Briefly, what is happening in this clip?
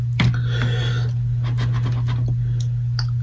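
A person chewing and crunching seafood-boil food close to the microphone.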